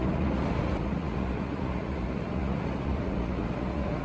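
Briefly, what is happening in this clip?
Steady low drone of a moored ship's engines running, with a hum held at one pitch.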